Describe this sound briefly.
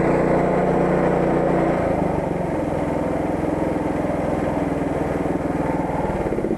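An engine running at a steady speed.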